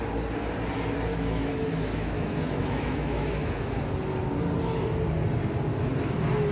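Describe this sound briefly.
Several dirt-track modified race car engines running together as a pack circles the oval, a steady mix of engine tones at different pitches.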